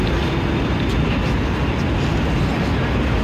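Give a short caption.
Steady low rumble of street traffic, buses and trams, with no single event standing out.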